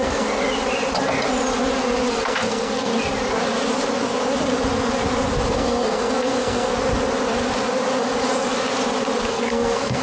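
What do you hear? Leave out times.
Honeybees humming at a busy hive entrance: many bees flying in and out close to the microphone make a steady buzz, with louder swells as single bees pass near and a few sharp ticks.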